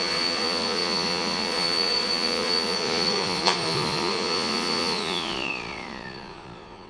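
Upright vacuum cleaner running with a steady motor whine, a sharp click about three and a half seconds in, then switched off: the whine falls in pitch as the motor spins down.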